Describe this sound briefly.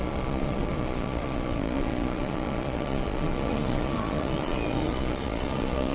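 MTR South Island Line S-train pulling out of the station over a steady low rumble.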